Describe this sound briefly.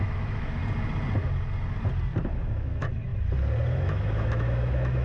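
Kubota compact tractor's diesel engine running steadily as the tractor is driven, with scattered rattles and knocks and a thin high whine.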